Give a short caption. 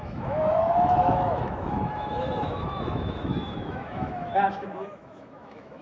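Football players and coaches shouting across a practice field.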